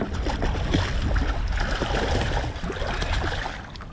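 Lake trout thrashing and splashing at the water's surface beside a kayak as it is scooped into a landing net: irregular watery splashes.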